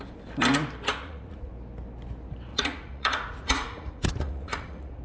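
A 9/16 open-end wrench clinking on the steel nuts and bracket under a carousel screen-printing press pallet as the nuts are turned to raise the pallet. About nine sharp metallic clicks, unevenly spaced.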